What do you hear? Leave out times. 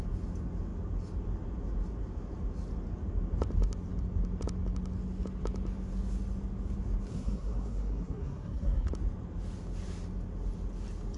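Steady low road and engine rumble of a moving car, heard from inside the cabin, with a faint hum that comes and goes and a few light knocks.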